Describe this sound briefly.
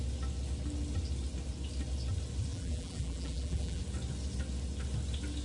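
Cornmeal-battered catfish frying in hot peanut oil in a stainless steel pan: a steady sizzle.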